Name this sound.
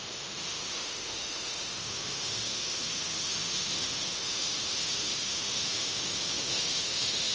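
griddle sizzle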